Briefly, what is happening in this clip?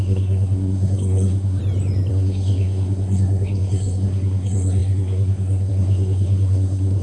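Many small birds chirping and twittering in short, high, sliding calls.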